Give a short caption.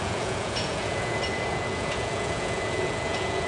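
Diesel shunting locomotive running as it slowly hauls JR East 255 series electric train cars, a steady rumble with a few sharp clicks from the wheels and couplings.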